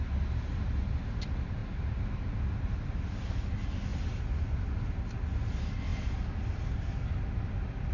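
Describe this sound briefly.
A Mazda car idling at a standstill, heard from inside the cabin as a steady low rumble.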